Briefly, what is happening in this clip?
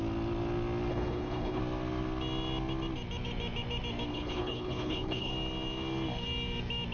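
A Missile 250cc timing-chain motorcycle engine pulling under acceleration, its pitch climbing steadily.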